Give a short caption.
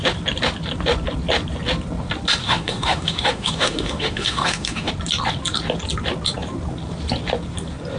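Close-miked chewing of a mouthful of food, a rapid run of mouth clicks and smacks.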